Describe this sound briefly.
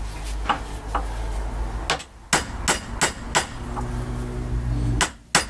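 A hammer strikes a steel drift punch to tap the pinion out of a Triumph Vitesse Mk2 manual steering rack's aluminium housing, clamped in a vise. First come scattered light taps.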